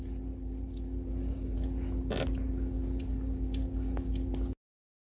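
Steady low drone inside a moving vehicle, with two steady hum tones over the rumble and a single click about two and a half seconds in. The sound cuts off suddenly near the end.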